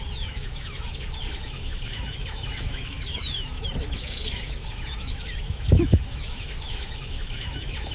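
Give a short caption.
Birds chirping outdoors.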